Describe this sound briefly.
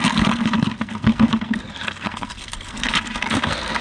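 Wire-mesh crayfish trap rattled and shaken over a plastic bucket, live crayfish clattering and scraping into the bucket.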